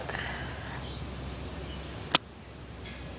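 A single sharp click as a homemade chopstick-and-rubber-band mini crossbow fires, near the end, over faint outdoor background noise.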